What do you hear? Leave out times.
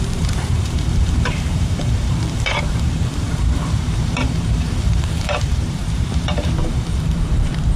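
Small potatoes and boiled eggs sizzling in an electric skillet, with about six sharp clicks of a utensil striking the pan as they are turned.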